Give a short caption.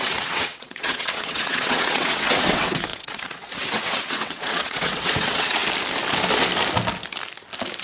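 Cellophane wrapping on packs of partwork magazines crinkling as they are handled and lifted out of a cardboard box.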